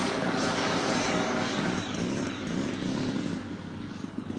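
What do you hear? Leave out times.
The jet engine of a radio-controlled scale F-16 model, heard as a continuous rushing whine that swells and fades as the model flies past, with a hollow, sweeping rise and fall in pitch.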